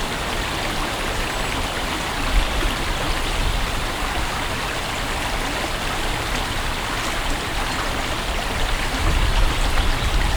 Britasvägen, Helsingfors, Finland - Stream by the grave yard
Ambient field recording for Central Park Archives project 2020.
Recorded with Zoom H4n.